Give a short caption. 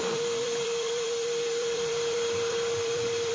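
Ridgid 18V cordless 9-gallon NXT wet/dry shop vac running at full speed, a steady high whine over a loud rush of air as its floor nozzle on an extension wand sucks up small debris.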